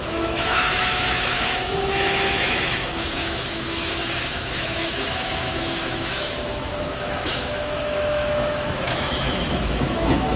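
Fanuc RoboDrill Alpha T10-C vertical machining center running its pallet change cycle. Servo motors whine in short steady tones under a loud hiss that lasts several seconds with two short breaks, then stops. After that comes a click, and near the end a low clunk as the pallet changer swings the pallets round.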